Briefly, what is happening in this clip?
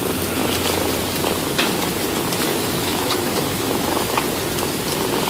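Cat purring steadily, a low even rumble, while kittens suckle.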